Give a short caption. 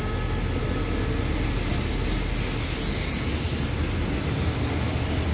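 Passenger coaches of a train rolling slowly past along the platform as it brakes to a stop, with a steady low rumble.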